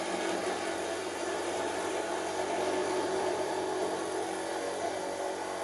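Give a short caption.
Reciprocating saw (Sawzall) cutting through the sheet steel of a 1971 Ford F100 cab roof, a continuous buzzing rasp of the blade.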